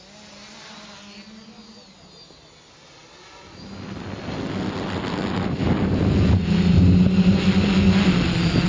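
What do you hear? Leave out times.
Multirotor camera drone's propellers running.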